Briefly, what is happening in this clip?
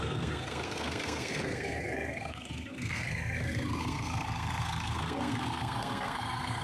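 Diesel engine of an ACE pick-and-carry mobile crane running under load as it hoists a bundle of concrete railway sleepers.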